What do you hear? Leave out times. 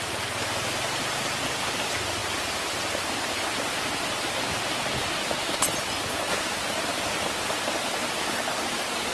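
A dense mass of hybrid magur catfish churning and splashing in shallow tank water as they crowd around the feed: a steady rushing splash.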